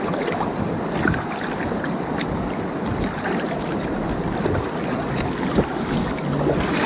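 Shallow creek water flowing over stones, a steady rushing with a few small knocks mixed in.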